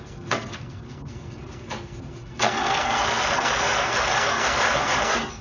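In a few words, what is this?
starter motor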